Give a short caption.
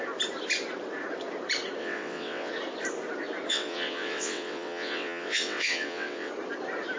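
Bird chirps.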